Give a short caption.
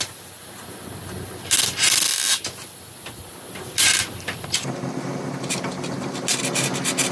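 Faux pearl beads clicking and rattling in short bursts as fingers handle them and slide them onto thin wire. There are about six bursts.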